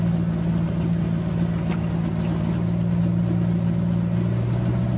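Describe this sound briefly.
Engines of wooden motorboats running steadily while underway.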